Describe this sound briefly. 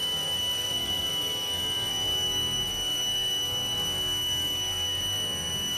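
Cessna 172 engine heard in the cabin as a steady high-pitched whine over a low engine drone.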